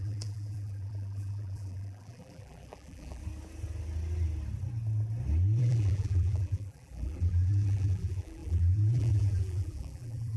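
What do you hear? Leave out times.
Nissan Fuga 350GT's 3.5-litre V6 idling through a one-off quad-outlet exhaust.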